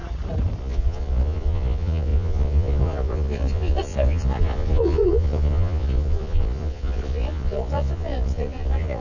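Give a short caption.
Wind rumbling on the microphone.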